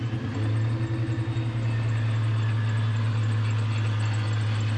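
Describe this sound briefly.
A 1990s Ford Mustang's centrifugal-supercharged V8 fires up and settles into a steady idle.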